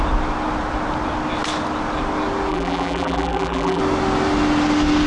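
A golf pitching wedge strikes the ball once with a sharp click, about one and a half seconds in. Under it a motor vehicle's engine hums steadily and grows louder near the end.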